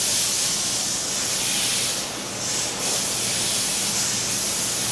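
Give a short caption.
Nankai 8300-series electric train standing at a platform: a steady hiss with a low, even hum underneath.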